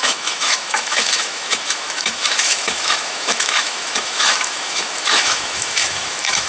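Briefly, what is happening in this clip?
A flat metal digging blade striking and scraping into soil, digging a hole to unearth wild potatoes.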